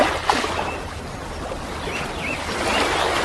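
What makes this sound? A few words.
water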